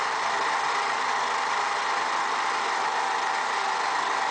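Electric stand mixer running steadily at speed, beating whipped eggs as powdered milk and cornstarch are worked in: a loud, even motor whir with a constant whine.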